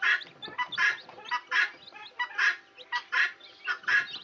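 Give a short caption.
Poultry calling over and over.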